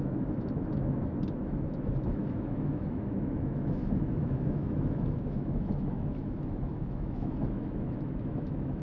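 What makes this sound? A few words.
car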